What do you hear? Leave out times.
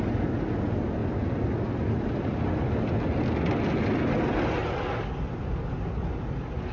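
MacNeil soft-touch tunnel car wash heard from inside the car: cloth wash material scrubbing and water spraying over the body and windshield, a loud, steady wash of noise.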